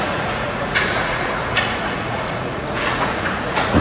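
Ice hockey play: skate blades scraping on the ice, with several sharp clacks of sticks and puck. A dull thud comes near the end.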